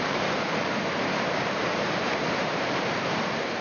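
Water pouring over a dam gate into the pool below: a steady, loud rush of falling water.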